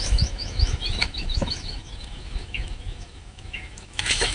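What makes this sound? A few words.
footsteps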